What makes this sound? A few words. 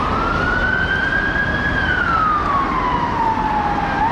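police siren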